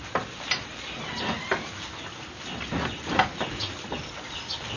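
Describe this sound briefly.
Scattered light clicks and knocks of metal and rubber parts being handled and fitted onto a soybean grinder's shaft by hand during reassembly after a bearing change, over a steady high-pitched whine.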